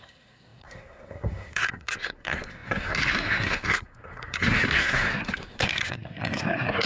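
Branches and reed stems scraping, crackling and snapping against a sit-on-top fishing kayak and its camera boom as the boat is paddled into overhanging brush. It starts faint and turns loud and busy after about a second, with many sharp snaps.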